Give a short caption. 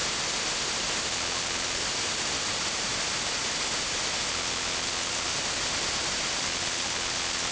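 A pure 11,812 Hz sine-wave test tone: one steady, very high-pitched tone at constant level, used as a speaker test and speaker-cleaning tone.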